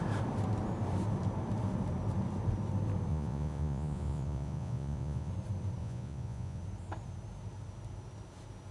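Tyre and road rumble inside a Tesla Model 3's cabin, fading steadily as the car slows almost to a stop.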